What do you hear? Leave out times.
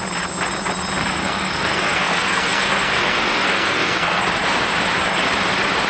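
A quadcopter's electric motors and propellers run steadily in flight: a low hum with a thin high whine.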